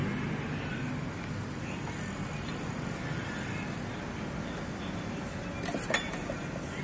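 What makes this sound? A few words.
vehicle engine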